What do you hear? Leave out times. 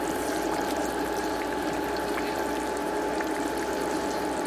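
Pot of curry goat stew with vegetables simmering on the stove, a steady bubbling crackle with a constant hum underneath.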